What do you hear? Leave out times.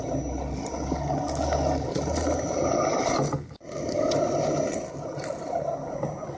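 Axial SCX10 Trail Honcho 1/10-scale RC crawler driving over twigs and dry leaves: a thin electric motor and gear whine over tyres crunching through debris.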